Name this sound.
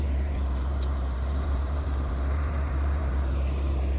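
tractor engine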